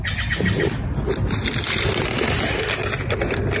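Tracing paper rustling and crinkling faintly as it is turned over a paper worksheet, with a few soft clicks.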